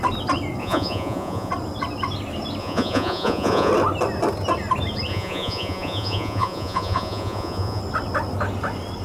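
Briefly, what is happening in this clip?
A flock of hens on their roost making soft clucks and chirps throughout.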